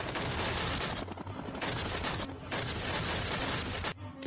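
A barrage of military artillery and gunfire with shell explosions, dense and continuous, breaking off briefly a few times.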